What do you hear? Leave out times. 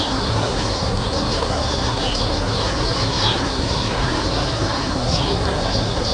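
Small birds chirping again and again over steady outdoor background noise.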